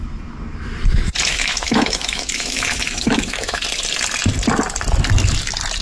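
Water pouring in a stream from a hard-sided cooler's drain spout and splashing onto sandy ground, starting just after a knock about a second in and cutting off shortly before the end.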